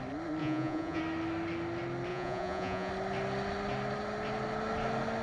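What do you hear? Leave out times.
Motorcycle engine pulling through the gears.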